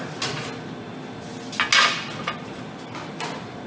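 A sharp metallic clatter about halfway through, a small metal tray being set down on a wooden cutting board, among a few fainter knocks of kitchenware being handled.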